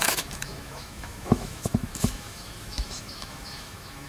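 Scattered light clicks and knocks of plastic toy cars being handled and set down, five or so sharp taps a second or so apart.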